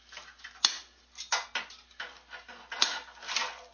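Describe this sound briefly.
Steel wire rack being clipped to size and handled.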